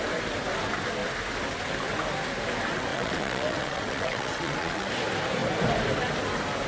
Ronda, Prowincja Malaga, Hiszpania - Setting up
Cafe setting up it's tables, fountain, German tourists and stray dogs. Recorded with Zoom H2n.